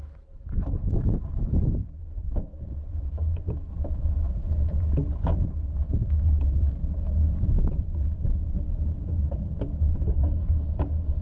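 Wind rumbling on the microphone of a bicycle-mounted camera while riding, with frequent small knocks and rattles from the bike on rough, patched pavement.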